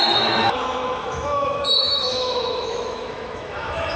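Referee's whistle blown twice in a sports hall, each blast a steady shrill tone. The first cuts off under a second in and the second comes about two seconds in, signalling that the free kick may be taken. Crowd voices run underneath.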